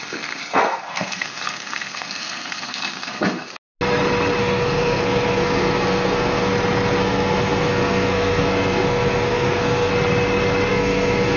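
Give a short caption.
Crackling and scattered sharp pops from a house burning as lava flows into it.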